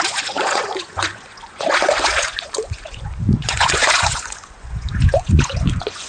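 A hooked brown trout splashing and thrashing at the surface of shallow water as it is brought to the landing net, in three bursts of splashing about two seconds apart.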